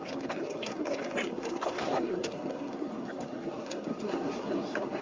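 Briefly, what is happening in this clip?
Scattered knocks and clunks as a blanket-wrapped grand piano is pushed and handled, over a steady background hum.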